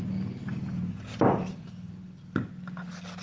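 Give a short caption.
Sanding the filled and painted surface of a wooden statue smooth: spells of quick, scratchy rubbing strokes that stop and start.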